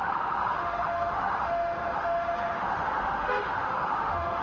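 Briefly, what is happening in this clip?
Emergency vehicle sirens in the street.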